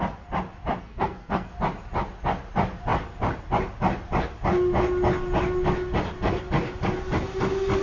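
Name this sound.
steam locomotive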